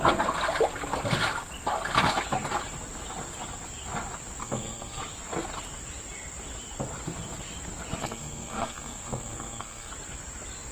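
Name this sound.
insects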